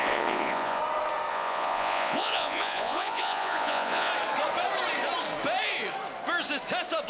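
A man's voice over an arena microphone, with one long drawn-out shout early on, over crowd noise in a large hall. A few sharp knocks come near the end.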